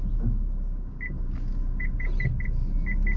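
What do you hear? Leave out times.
A car's reverse parking sensor beeping inside the cabin of a Suzuki car in reverse: a few short beeps.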